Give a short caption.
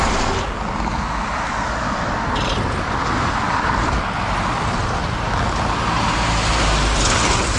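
Road traffic on a busy two-lane highway: cars and a minibus passing close by, a steady noise of engines and tyres on the tarmac that swells as each vehicle goes past.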